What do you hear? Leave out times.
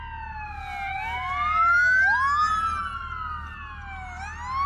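Several police cruisers' sirens wailing at once, their rising and falling tones overlapping.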